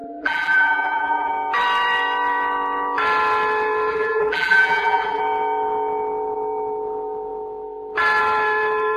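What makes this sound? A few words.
bell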